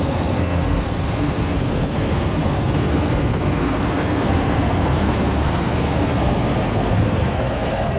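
Loaded autorack freight cars rolling past on the rails: a steady, loud rumble of wheels on track. The sound drops a little near the end as the last cars go by.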